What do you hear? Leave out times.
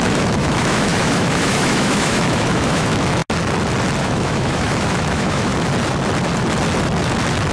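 Heavy wind rush buffeting the microphone of a camera on a moving motorcycle, mixed with engine and road noise at road speed.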